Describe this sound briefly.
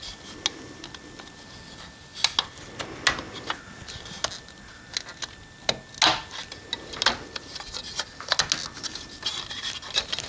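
Hands fitting black inner trim into a painted Porsche headlight sugar scoop: scattered light clicks, taps and scraping.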